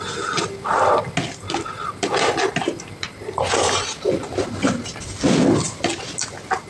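Eating rice and curry by hand: fingers mixing wet food on a plate, chewing and mouth clicks, and breaths through the nose, faint and irregular.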